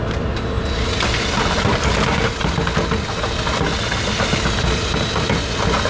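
Power drill spinning a tulip-bulb auger converted into a mortar mixer, churning in a plastic bucket, with a steady motor whine. From about one and a half seconds in, the auger knocks irregularly against the bucket. The sound cuts off suddenly near the end.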